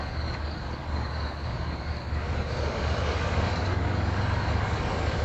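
Crickets chirping in a steady, evenly pulsing high trill over a low, steady rumble.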